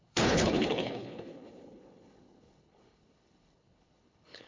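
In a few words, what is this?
rifle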